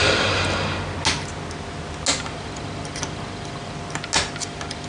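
Small sharp metallic clicks, three clear ones with fainter ticks between, from a screwdriver tip and a steel circlip being pushed into the bore of a Triumph T140 front brake master cylinder.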